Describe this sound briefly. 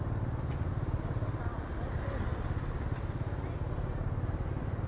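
Busy street-market bustle: motorbikes running through a narrow lane, with people's voices in the background over a steady low rumble.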